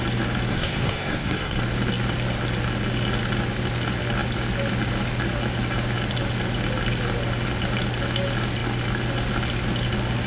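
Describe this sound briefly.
Steady water noise of a reef aquarium's circulation, with a constant low hum running underneath.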